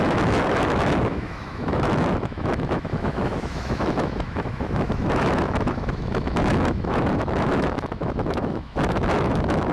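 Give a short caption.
Wind rushing over a bicycle-mounted camera's microphone while riding, with motor traffic passing.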